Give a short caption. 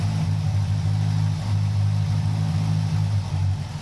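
Citroën B11's four-cylinder petrol engine running steadily, revs dipping and picking up again a few times. The engine is freshly brought back to life after standing for over 40 years.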